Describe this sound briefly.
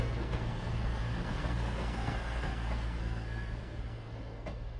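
CrossCountry Voyager diesel multiple unit running along the platform.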